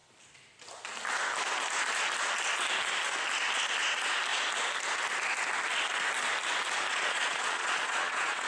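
Concert audience applauding: a few scattered claps swell within about a second and a half into steady, full applause.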